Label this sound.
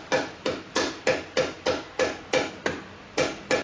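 hammer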